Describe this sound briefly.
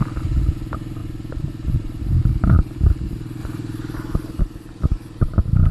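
A steady low engine hum runs throughout, overlaid by irregular low bumps and thumps of the microphone being handled as the camera is swung around.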